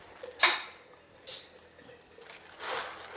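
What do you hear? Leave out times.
Aquarium water splashing and dripping as a fish is caught from the tank.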